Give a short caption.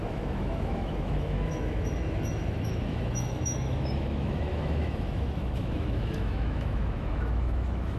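Road traffic on a busy street.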